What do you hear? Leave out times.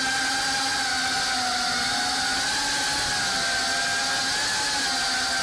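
GEPRC Cinelog 35 cinewhoop's brushless motors and ducted propellers whining steadily in flight, heard close up from the drone itself.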